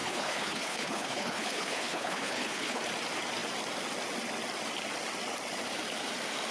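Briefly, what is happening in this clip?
Rocky mountain creek rushing steadily over stones and riffles.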